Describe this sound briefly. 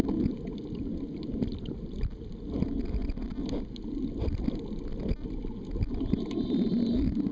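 Muffled underwater noise picked up by a submerged camera: a low, uneven rumble of water moving around the housing, with scattered faint clicks.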